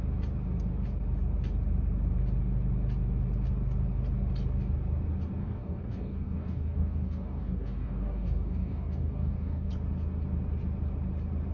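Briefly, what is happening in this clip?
Steady low rumble of a car on the road heard from inside the cabin, swelling and easing slightly as the speed changes.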